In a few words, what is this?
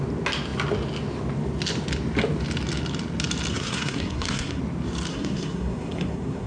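snack canister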